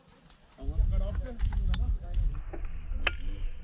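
Two sharp airsoft gun shots, about a second and a half apart, over a low rumble and muffled voices.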